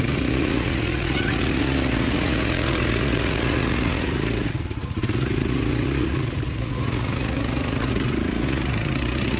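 ATV engine running steadily while riding, with a brief dip about four and a half seconds in.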